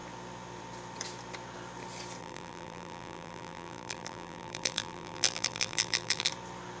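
Spatula scraping and mashing ground meat in a frying pan: scattered clicks, then a quick run of about ten sharp scrapes in the second half. Under it, the steady hum of a running microwave oven.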